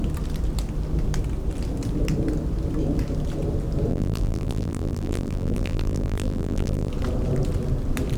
Beselich Niedertiefenbach, Deutschland - night ambience, light rain
place revisited, night ambience
(Sony PCM D50, Primo EM 172)
Beselich, Germany, 23 December 2021